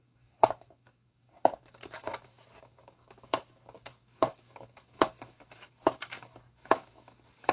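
A bone folder scoring cardstock in the grooves of a paper scoring board: a sharp click-scrape about once a second as each half-inch score line is drawn, with paper rustling between the strokes.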